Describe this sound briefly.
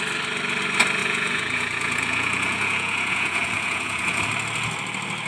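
Mini tractor's engine running as it drives down a narrow dirt path and turns off into a field.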